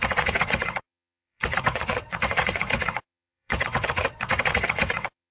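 Computer keyboard typing in three quick bursts of rapid key clicks, each about a second and a half long, with short pauses between.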